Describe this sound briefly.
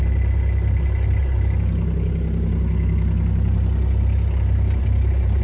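Tractor engine running steadily at low revs, heard from inside the cab as a loud, even, deep hum.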